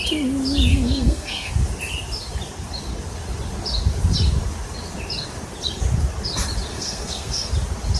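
Small birds chirping repeatedly in short, scattered calls, over low bumps and rubbing of handling noise close to the microphone, with a sharp click about two thirds of the way through. A brief low wavering tone sounds near the start.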